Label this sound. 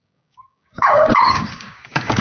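dog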